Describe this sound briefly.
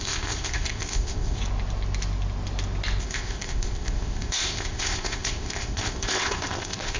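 Foil wrapper of a Panini Optic basketball card pack being torn and peeled open by gloved hands: irregular crinkling and crackling.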